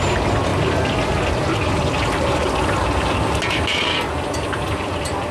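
Oil and minced ingredients sizzling steadily in a large metal wok. About three and a half seconds in, a brief, loud scrape of metal spatulas against the wok.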